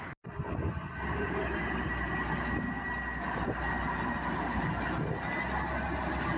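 Loaded Scania dump truck's diesel engine running under load as it crawls over soft mud, a steady heavy rumble with a thin high whine over it. The sound cuts out for an instant under half a second in, then comes back louder.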